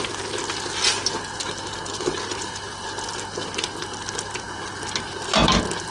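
A wooden spoon stirs finely chopped vegetables and tomato paste simmering in a stainless steel stockpot, over the pot's low, steady sizzle. About five and a half seconds in come two sharp knocks as the spoon is struck against the pot.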